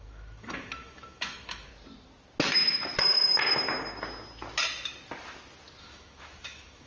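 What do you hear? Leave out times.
Screwdrivers prying the drive flange off the splined front axle shaft of a Land Rover Defender hub: scattered metal clicks and scrapes.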